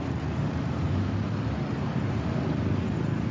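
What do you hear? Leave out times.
Passenger coaches of an express train rolling past close by, the wheels rumbling and clattering over the rails and the crossing, with a few brief high wheel squeaks.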